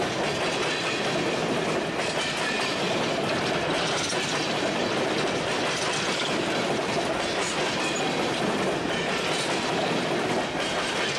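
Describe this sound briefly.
Freight train of coal gondolas rolling past close by: a steady rumble of steel wheels on rail.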